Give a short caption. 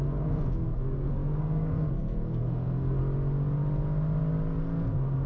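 Audi RS6's 4.0-litre twin-turbo V8 under hard acceleration, its pitch climbing through each gear and dropping back at each upshift of the 8-speed automatic.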